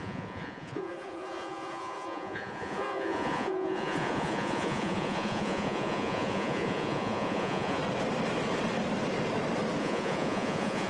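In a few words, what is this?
freight train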